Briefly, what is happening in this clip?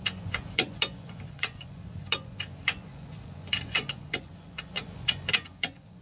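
Hand wrench clicking and clinking on metal as a nut on the lower control arm is turned off, in many sharp, irregular ticks, over a steady low hum.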